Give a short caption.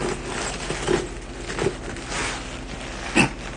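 Handling noise on a phone microphone: fabric rustling and scattered knocks as the phone is moved about.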